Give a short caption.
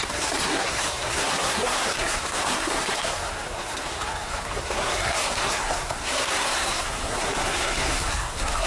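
Coloring strokes on Bristol paper.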